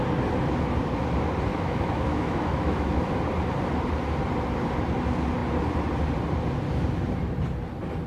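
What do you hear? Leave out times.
205 series electric train heard from inside the car, running at speed in a tunnel with a steady rumble and a faint hum.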